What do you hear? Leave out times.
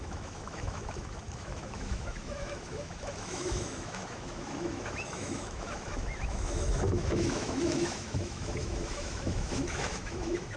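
Wind buffeting the microphone and water rushing along the hull of a small keelboat sailing under spinnaker.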